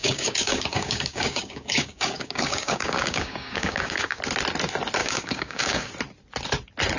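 Clear plastic bag crinkling in quick, irregular crackles as hands work it open, with a short pause shortly before the end.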